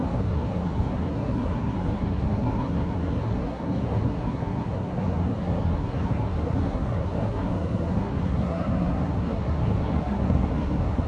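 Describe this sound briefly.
Wind buffeting the microphone: a steady low rumble that never lets up.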